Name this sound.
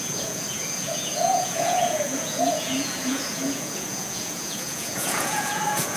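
dove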